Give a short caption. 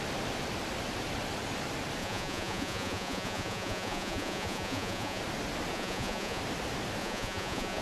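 Waterfall and river in a rocky gorge, water rushing steadily in an even roar.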